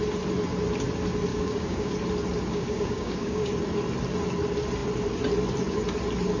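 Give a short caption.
Lobster tail pieces deep-frying in a wok of hot oil, sizzling and bubbling steadily, over the steady low roar of a high-flame gas wok burner.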